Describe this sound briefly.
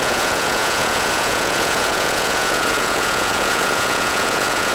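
Electric motor, propeller and rushing air of an EasyGlider RC plane under power, picked up by its onboard FPV microphone: a loud, steady rushing hiss.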